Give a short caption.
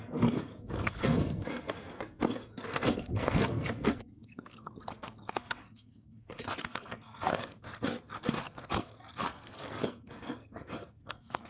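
Thick freezer frost being crushed close to the microphone.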